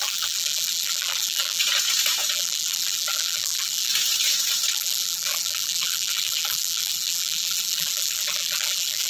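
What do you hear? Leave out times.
Rice vermicelli with winged beans frying in a hot wok: a steady sizzle with frequent small clicks and scrapes from the metal spatula. The noodles are left on the heat to scorch slightly and form a crust.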